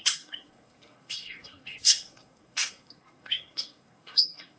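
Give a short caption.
Budgerigar chirping and warbling.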